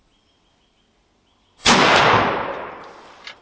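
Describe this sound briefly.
A single shot from a Swedish 1851 Kammerlader percussion breech-loading rifle firing black powder.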